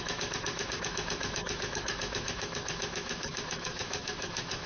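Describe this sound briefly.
Small tealight-heated model Stirling engine (Stirling 60) running with a fast, even mechanical ticking from its piston and linkage.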